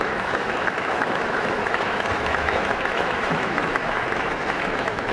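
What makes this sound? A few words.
crowd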